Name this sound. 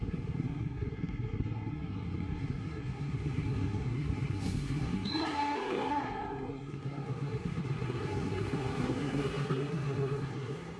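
freight train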